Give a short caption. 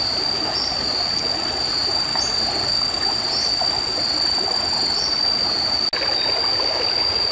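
Stream water running steadily.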